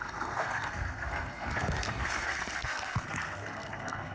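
Swimming-pool water splashing and lapping, with a few sharper splashes near the middle.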